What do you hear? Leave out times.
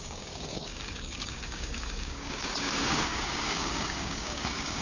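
Water from a garden hose spraying onto vegetable leaves and plastic mulch film.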